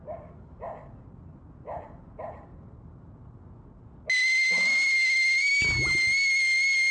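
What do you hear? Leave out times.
Stovetop kettle whistling at the boil.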